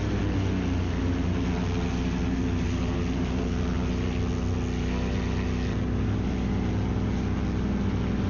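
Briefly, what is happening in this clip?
Gas-engine hot-water pressure washer running steadily, its spray hissing hard against the excavator's blade and boom.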